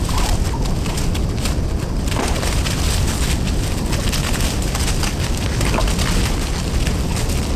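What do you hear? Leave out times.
A flock of Osceola wild turkeys feeding on scattered corn in dry leaf litter: short calls now and then over steady scratching, pecking and rustling in the leaves.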